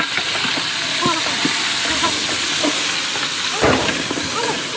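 Food sizzling as it fries, a steady hiss, with one sharp knock a little before four seconds in.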